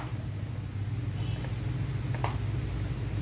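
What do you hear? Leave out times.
A few sharp plastic clicks and knocks as the rear wheel of a ride-on toy jeep is handled and pushed onto its axle.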